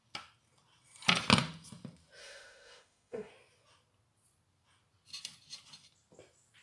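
Metal clinks, knocks and scrapes of a hand tool working on a stick vacuum's motor, with a louder clattering knock about a second in and scattered small clicks after it.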